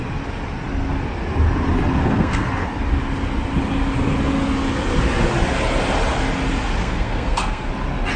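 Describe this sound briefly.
Road traffic: vehicles passing along a street.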